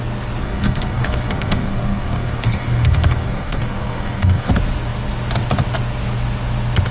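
Typing on a computer keyboard: irregular keystrokes with short pauses, over a steady low hum.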